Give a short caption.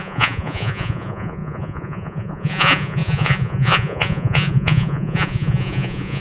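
A spoon scraping ground spice paste out of a cobek mortar, in irregular scrapes and taps, over the steady low sound of the pot boiling on the gas stove.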